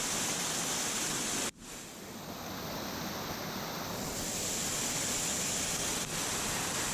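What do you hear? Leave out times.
Rushing water of a small mountain-creek waterfall and cascades close by: a steady rush of falling water.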